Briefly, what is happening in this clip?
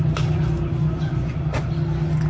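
Metal spoon and fork tapping and scraping on a plate in short, scattered clicks over a steady low hum.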